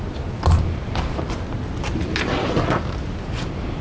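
Light clicks and taps of small kit parts and tools handled on a workbench, with one sharper knock less than a second in. A short rustle of the paper instruction manual comes near the middle.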